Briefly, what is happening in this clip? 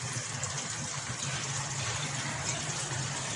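Semolina and wheat-flour batter deep-frying in hot oil in a kadai as halka tatlisi dough is piped in: a steady sizzle with faint crackles, starting suddenly as the first dough hits the oil.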